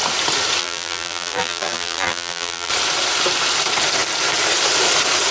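Chicken and onions sizzling in oil in a large stainless steel pot, a steady frying hiss, as freshly added chopped tomato is stirred in with a wooden spoon. A few sharp knocks of the spoon against the pot about one and a half seconds in.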